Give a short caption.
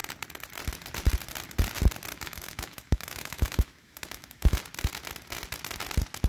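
Ground fireworks fountain (Winda Liberty Fountain) burning: a steady rushing hiss with crackling pops all through.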